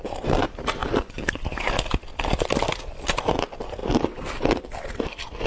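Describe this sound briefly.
Shaved ice being bitten and chewed, a dense, continuous run of crisp crunches.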